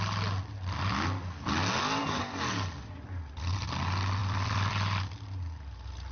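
Off-road rock-racing buggy's engine under load as it climbs over boulders: held at steady revs, then revved up and down several times about a second in, then held again.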